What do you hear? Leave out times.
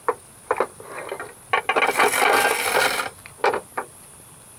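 Clear plastic box with a frog inside being handled.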